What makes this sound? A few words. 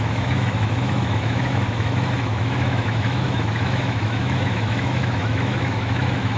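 siren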